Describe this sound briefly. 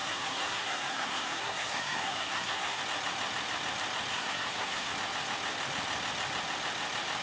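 The International DT530E 8.7-litre inline-six diesel of a 1999 International 4900 dump truck idling steadily.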